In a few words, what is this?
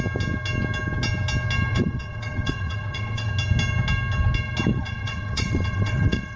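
train horn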